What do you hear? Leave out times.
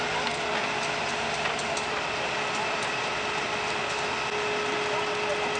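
Fire engines' engines and pumps running steadily, with scattered sharp clicks and indistinct voices over them.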